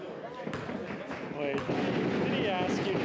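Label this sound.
basketball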